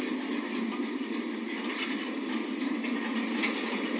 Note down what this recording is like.
Recorded at Llangloffan Fen Nature Reserve using a Zoom H4 & two home made contact mics clipped to the fence. Weather conditions were overcast & humid with a moderate wind & frequent gusts- which, together with surrounding grass, interact with the fence.